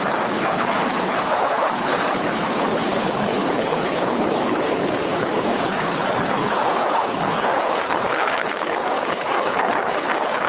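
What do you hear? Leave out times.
Steady drive noise of a Scania G420 truck cruising on the highway: a low engine drone under a loud, even rush of wind and tyres on the wet road, with no change in pace.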